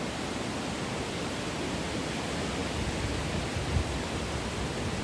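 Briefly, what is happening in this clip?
Steady hiss-like outdoor noise with no pitch to it.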